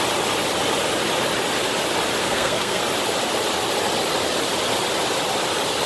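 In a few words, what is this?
creek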